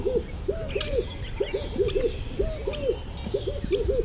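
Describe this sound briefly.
Low hooting calls, short arched notes in quick runs of two or three, repeated without pause, with scattered high bird chirps above them.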